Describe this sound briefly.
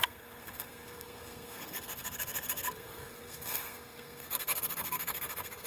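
Checkering tool cutting into a wooden 1911 pistol grip panel, deepening the checkering lines, in runs of quick scratchy strokes with short pauses between. A faint steady hum lies underneath.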